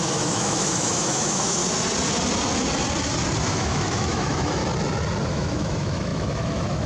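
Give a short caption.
Boeing 737 twin-jet airliner on final approach passing low overhead.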